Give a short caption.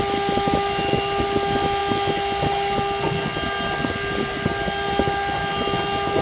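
CNC spindle running steadily with a constant whine while its engraving bit cuts traces into a copper-clad circuit board, over a continuous rough, crackling cutting noise.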